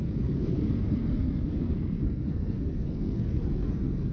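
Wind buffeting the microphone of a bicycle-mounted action camera while riding: a steady, loud low rumble.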